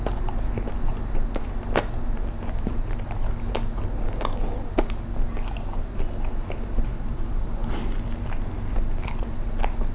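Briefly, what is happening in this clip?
Close-miked chewing and biting of soft injeolmi cream bread filled with soybean-powder cream and red bean paste, with many short wet mouth clicks scattered throughout. A low steady hum runs underneath.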